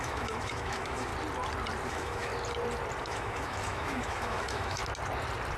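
Steady quiet background noise with a few light clicks and taps as the metal hose coupling and a screwdriver are handled and set down on a plastic table.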